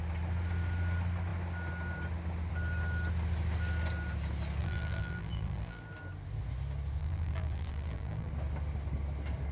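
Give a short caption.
Caterpillar D10T bulldozer's C27 diesel engine running under load.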